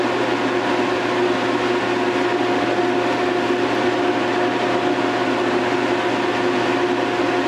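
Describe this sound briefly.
TIG welding rig running.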